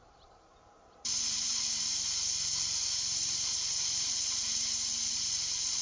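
Pressure cooker releasing steam: a loud, steady hiss that starts suddenly about a second in and keeps going, the pressure being let off at the end of cooking.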